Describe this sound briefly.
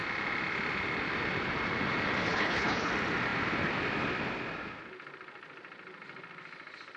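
Motorcycle riding along a road, engine and wind rushing on the microphone.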